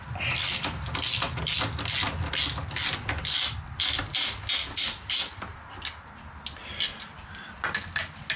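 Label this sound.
socket ratchet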